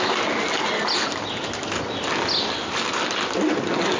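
Short bird chirps over the rustle and light knocks of radio gear being packed into a fabric backpack, with one louder knock near the end.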